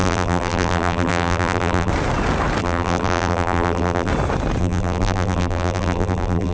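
Wind rushing over the microphone, mixed with road and engine noise from a moving vehicle: a steady, loud, even noise that stays level throughout.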